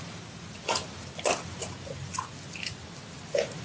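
A fox terrier eating from a bowl: faint, irregular chewing with short crunches and clicks, about eight in all, unevenly spaced.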